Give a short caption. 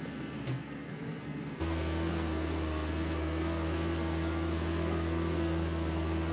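New Holland T6.180's spark-ignited 6.7-litre methane engine running at a steady speed of around 1500 rpm while working, first heard as a steady drone inside the cab.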